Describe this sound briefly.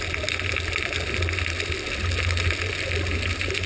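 Underwater ambience picked up by a camera in a waterproof housing: a steady hiss thick with fine crackling, over a constant low hum.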